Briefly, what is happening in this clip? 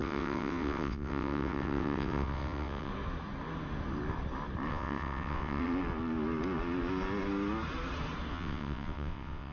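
Motocross dirt bike engine revving hard.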